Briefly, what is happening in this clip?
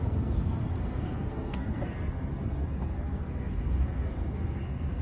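Steady low rumble of outdoor city background noise, with a few faint ticks.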